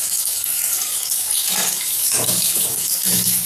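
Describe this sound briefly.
Bondas deep-frying in hot oil: a steady high sizzle, with occasional clicks as a wire skimmer turns them against the pan.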